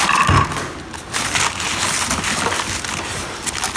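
White packing paper crinkling and rustling as a cut-glass dish is unwrapped by hand, with a short thump about half a second in and a louder burst of crinkling near the end.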